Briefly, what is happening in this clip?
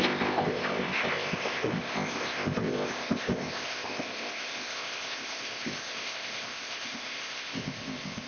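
Heavy rain falling steadily.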